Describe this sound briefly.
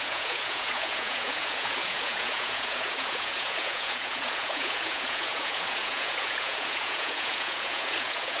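Shallow river running over stones and gravel: a steady, even rush and babble of water.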